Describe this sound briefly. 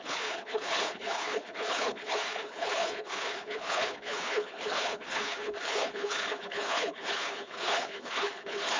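A buck saw and a long curved Japanese Silky saw cutting one 8-inch log at the same time: fast, overlapping back-and-forth strokes of saw teeth through wood, with a steady ring under the strokes.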